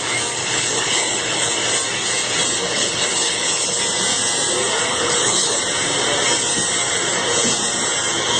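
Electric shaver running with a steady, unbroken buzz.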